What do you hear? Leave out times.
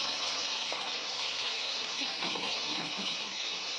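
Water running steadily from a tap, with a few knocks of utensils.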